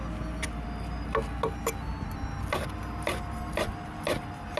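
Chinese cleaver slicing pressed dried tofu into strips on a wooden cutting board: sharp knocks of the blade striking the board, starting about a second in and settling into a steady two a second.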